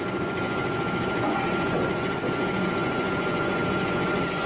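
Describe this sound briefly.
Forge shop machinery running with a steady drone and a thin high whine.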